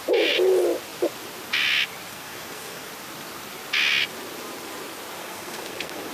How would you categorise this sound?
Soundscapes > Nature